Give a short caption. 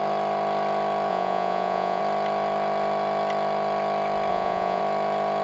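A motor runs steadily with a constant, even-pitched hum.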